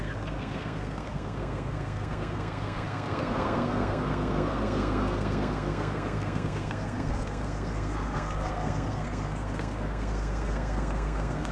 Soundscapes > Urban
20251024 EMAV Cars Nature Birds Nice Energetic
Birds, Cars, Energetic, Nature, Nice